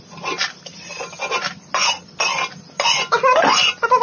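Metal spatula scraping and clinking against an iron kadai and a steel plate in a string of short, irregular scrapes, lifting freshly fried rice-flour papad out of the oil.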